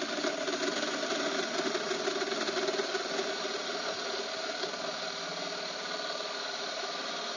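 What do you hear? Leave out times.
Cordless drill spinning a new bi-metal hole saw through 25 mm chipboard. The motor starts free-running.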